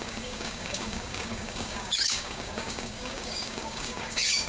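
Parrot bathing in a shallow tray of water, splashing and flapping its wings in two short, loud bursts about two seconds apart.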